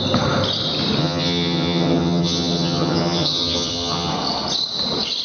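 Indoor court game in a gym hall: a ball bouncing on the floor in repeated knocks, with many short high squeaks of shoes on the court. Voices sound faintly in the hall.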